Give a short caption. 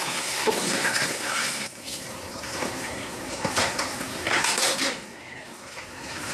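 Tap water running into a sink while the plastic parts of an RO water purifier's pre-filter are rinsed and handled, with plastic clattering and knocks.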